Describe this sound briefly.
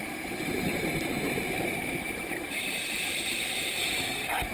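A scuba diver breathing through a regulator underwater.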